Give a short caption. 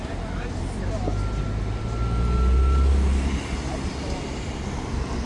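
City street traffic at a busy intersection: cars running and passing close by.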